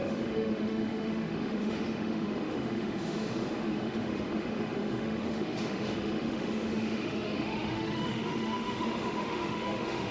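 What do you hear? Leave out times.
R142A New York City Subway train pulling out of a station.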